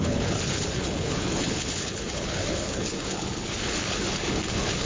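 Electric arc welding on the steel of an excavator bucket: a steady crackling, sizzling hiss from the arc as a weld bead is laid.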